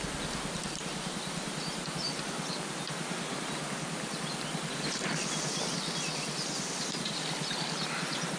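A fishing rod cast: one brief whoosh about halfway through as the rod sweeps forward, over a low outdoor breeze with faint high bird chirps.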